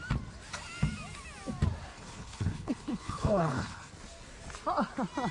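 People's voices talking and calling out in short phrases.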